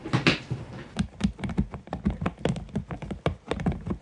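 A large dog gnawing the edge of a clear plastic storage case: its teeth click and knock irregularly on the hard plastic, several times a second, from about a second in.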